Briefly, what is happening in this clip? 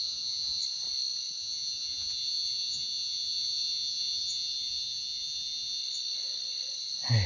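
Steady, high-pitched chorus of crickets trilling at night.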